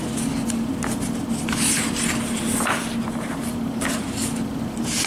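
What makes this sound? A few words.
book pages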